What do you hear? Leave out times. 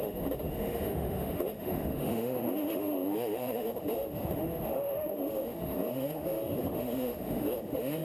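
Motocross dirt bike engine being ridden hard, its pitch climbing and dropping again and again as the throttle is worked through corners and gear changes. It is heard close up from the rider's helmet, with a rough rumble of wind on the microphone underneath.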